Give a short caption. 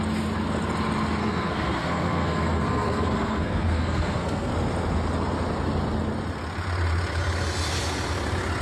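Heavy truck's diesel engine running steadily.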